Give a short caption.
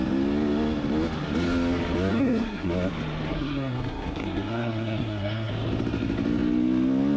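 KTM 250XC two-stroke dirt bike engine with a TSP performance kit, revving up and falling back again and again as the throttle is worked.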